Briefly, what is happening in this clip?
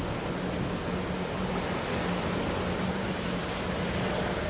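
Quad Mercury 450 hp outboards on a 43-foot Midnight Express running at high speed: a steady engine drone over the rush of spray and wake.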